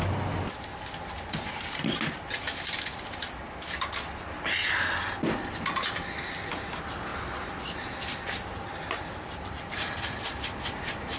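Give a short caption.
Kitchen work clatter: scattered knocks, clinks and bumps of utensils, containers and cupboards being handled.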